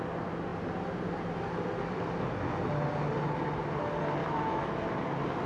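Steady low engine drone and rumble, with faint tones that drift in pitch, growing a little louder about three seconds in.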